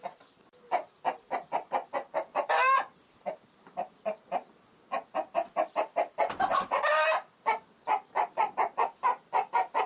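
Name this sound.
chicken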